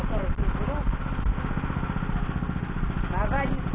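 Oka walk-behind tractor's single-cylinder petrol engine running steadily while the machine stands still. Voices are heard faintly over the engine.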